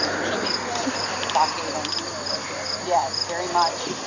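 Insects calling: a steady high-pitched buzz with a separate chirp pulsing about twice a second, under faint voices of people talking. A single short click about a second in.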